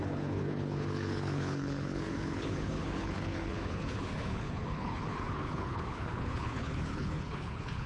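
Passing road traffic. A vehicle engine drones by in the first two seconds, its pitch dropping as it passes, followed by steady traffic noise from more passing vehicles.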